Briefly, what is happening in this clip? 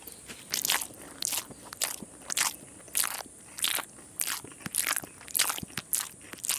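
Close-miked chewing and crunching of a mouthful of curry-soaked rice eaten by hand, with wet mouth clicks, over a steady low hum.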